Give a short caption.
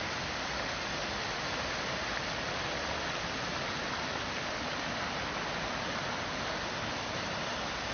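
Illuminated fountain's tall jets and arching side jets spraying and splashing down into the basin: a steady rush of falling water.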